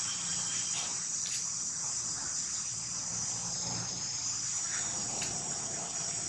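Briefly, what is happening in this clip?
A steady, high-pitched chorus of insects shrilling without a break, with a few short sharp clicks over it.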